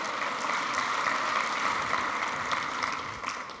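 Audience applauding, many hands clapping together; the clapping dies away near the end.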